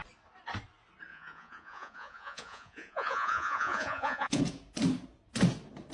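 A dog barking: four loud, sharp barks about half a second apart in the second half.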